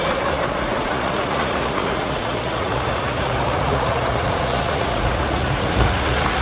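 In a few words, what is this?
truck engine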